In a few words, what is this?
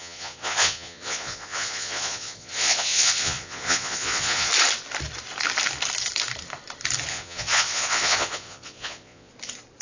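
foil wrapper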